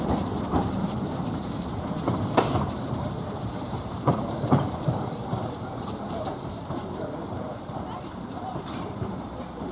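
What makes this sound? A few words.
steam locomotive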